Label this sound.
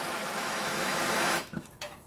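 impact driver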